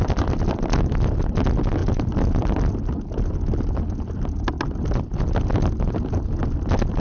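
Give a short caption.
Heavy wind buffeting on a bike-mounted microphone over the rumble of mountain bike tyres on a dirt trail, with scattered rattles and knocks from the bike over bumps.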